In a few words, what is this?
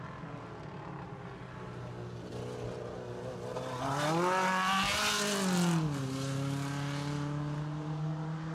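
race car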